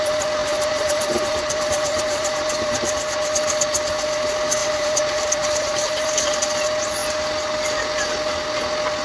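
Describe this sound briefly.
Old metal lathe: a few light clicks of handling.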